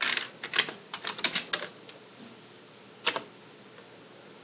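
Key presses on a Commodore 64 keyboard: a quick run of clicking keystrokes over the first two seconds, then two more a little after three seconds in.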